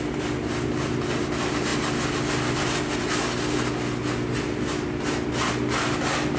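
Paintbrush scrubbing and dabbing chalk paint into thick upholstery fabric: a scratchy rubbing in short strokes, about two a second, getting louder near the end.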